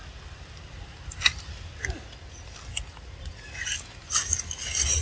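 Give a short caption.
Short, scattered rustles and scratches of macaques' hands and feet moving in fur and dry fallen leaves.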